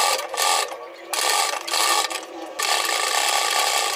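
Sewing machine stitching a fabric strip around a curved neck piece, running in short stop-and-go runs with a longer steady run in the second half.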